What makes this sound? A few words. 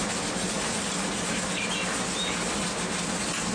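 bird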